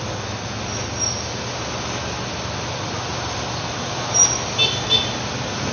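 Corded electric hair clippers buzzing steadily as they cut hair, over a background of street traffic. A few short high-pitched chirps come about four and a half to five seconds in.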